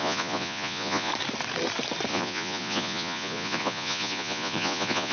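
Rain falling steadily: a continuous hiss with many sharp, irregular raindrop hits on nearby surfaces.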